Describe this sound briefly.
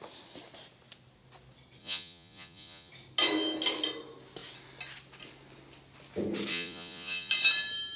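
Steel tools and parts clinking and clanking in a machine shop, with a ringing metallic note after the strikes.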